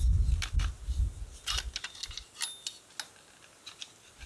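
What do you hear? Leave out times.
Copper pipe being cut with a small rotary pipe cutter: light, irregular metallic clicks and scrapes as the cutter is turned and tightened around the pipe.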